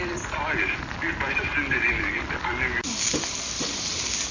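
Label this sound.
grilling meat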